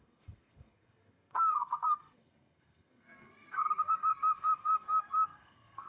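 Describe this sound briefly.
Zebra dove calling.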